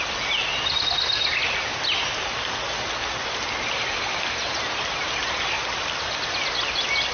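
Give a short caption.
Steady rain falling on forest leaves.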